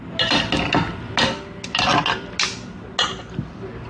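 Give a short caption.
A metal spoon stirs ice cubes through a wet salad in a bowl. Sharp clinks of spoon and ice against the bowl come in irregular clusters, with short pauses between.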